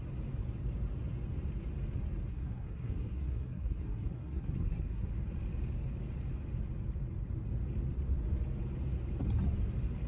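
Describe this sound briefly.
A car driving along a paved road, with the steady low rumble of tyres and engine.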